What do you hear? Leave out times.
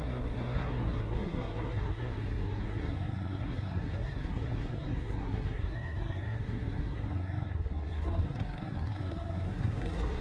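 Motorcycle engine running steadily at low road speed on a rough dirt track, heard close up from the bike carrying the camera.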